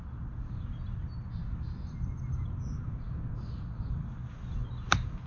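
One sharp click of a golf club striking the ball on a short chip shot, about five seconds in. Under it, a steady low wind rumble and faint bird chirps.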